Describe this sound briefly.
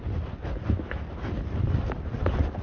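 Wind rumbling on the phone's microphone, with scattered light knocks and rustles from movement.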